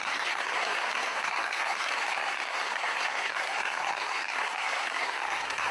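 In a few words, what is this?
applause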